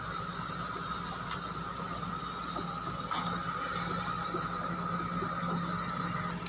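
Hitachi Zaxis 210MF hydraulic excavator travelling slowly on its steel crawler tracks: the diesel engine running steadily under a continuous high whine, with a single sharp knock a little over two and a half seconds in.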